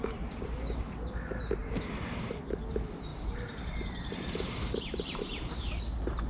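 A small songbird calling: a long run of short, high chirps repeated over and over, above a steady low rumble.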